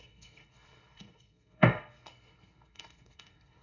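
Tarot cards being handled at a table: faint flicks and taps, then one sharp knock against the tabletop about two seconds in, and a smaller knock near the end.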